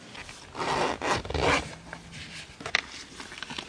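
Zipper on fabric pulled in two quick rasping strokes about a second in, then a sharp click near three seconds and lighter rustling of fabric.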